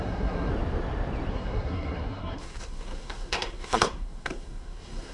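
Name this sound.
paper rustling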